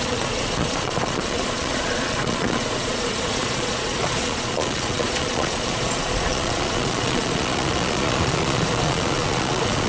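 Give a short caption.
Subaru Legacy B4's 2.5-litre flat-four (boxer) engine running under an open bonnet.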